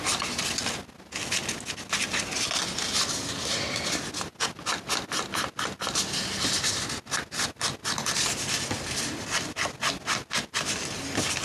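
Small ink pad rubbed and dabbed along the edges of a paper page to distress them, giving a run of short, dry scuffing strokes on paper that come a few a second from about halfway in. Paper is handled and shifted before that.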